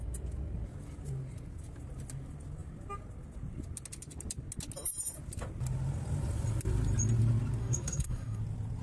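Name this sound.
vehicle engine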